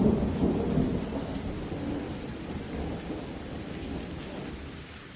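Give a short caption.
Rolling thunder.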